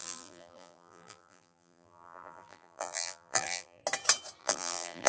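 A metal spatula scraping cooked curry out of a metal kadai onto a plate, with metal-on-metal scrapes and clinks. The scrapes are light at first, and from about halfway through come as a run of louder, quick scrapes and clatters.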